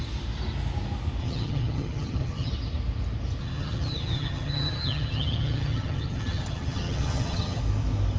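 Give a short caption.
Small birds chirping in several short clusters of quick, high, falling notes over a steady low outdoor rumble.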